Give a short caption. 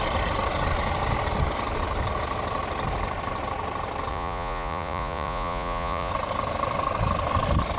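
Scania R440 truck's diesel engine idling steadily.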